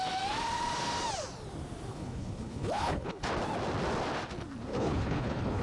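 FPV quadcopter motors and propellers whining. The pitch rises, then drops away as the throttle is cut about one and a half seconds in. A short throttle blip comes about three seconds in, and rushing wind noise fills the dive before the motor whine returns at the end.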